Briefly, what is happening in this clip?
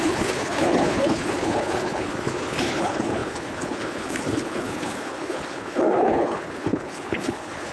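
Steady rush and lapping of river water around a Sevylor inflatable kayak riding down a shallow riffle.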